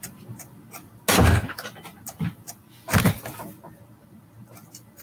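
Two loud thumps about two seconds apart, the first a door banging shut. Faint ticking runs underneath.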